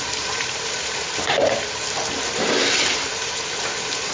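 Onion and tomato masala frying in oil in a non-stick pot on a low flame: a steady soft sizzle, with a brief sharp knock about one and a half seconds in and a short swell of sizzle about a second later.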